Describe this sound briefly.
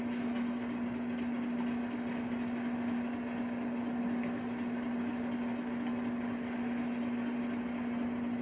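Steady electrical hum under muffled locomotive sound in a rail yard.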